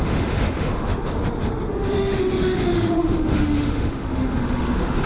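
2012 Zero DS electric motorcycle's drivetrain whining, its pitch falling steadily as the bike slows, over a steady rush of wind and road noise.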